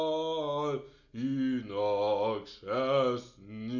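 A man singing unaccompanied low, held notes in the style of Russian Orthodox bass chant, several sustained notes with a short break about a second in.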